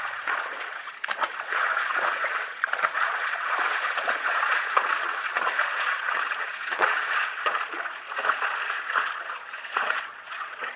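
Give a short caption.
A moose wading through a shallow pool, its legs splashing and sloshing through the water step after step.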